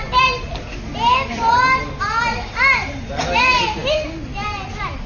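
A child's high voice speaking loudly in short phrases, each rising and falling in pitch.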